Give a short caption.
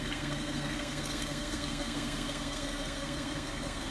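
A motor vehicle engine idling with a steady low hum.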